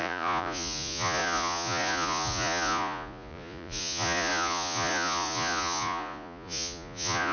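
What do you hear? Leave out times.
Graco Magnum X5 airless paint sprayer spraying paint in several trigger pulls.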